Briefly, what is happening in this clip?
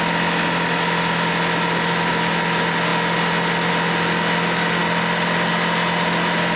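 Ducati Multistrada V2S's 937 cc L-twin engine running at an unchanging, steady pitch, with an even rushing noise over it.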